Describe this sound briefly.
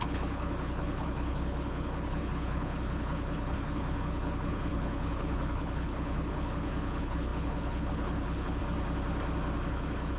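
Fishing boat's engine running steadily at a constant speed, with a strong low hum.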